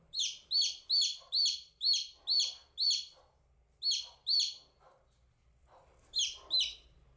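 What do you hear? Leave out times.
Baby chicken chick peeping.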